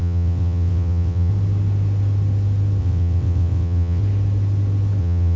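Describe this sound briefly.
Steady low electrical hum with faint hiss, unchanging throughout.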